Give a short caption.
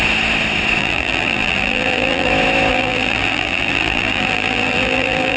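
Vehicle engine running on the move.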